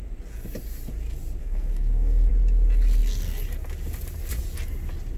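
Low rumble of a car heard from inside its cabin as it moves slowly in traffic, growing louder about two seconds in and easing after about three seconds.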